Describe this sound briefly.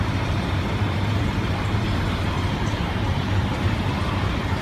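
Steady background hum and noise with a low, even drone; no distinct events stand out.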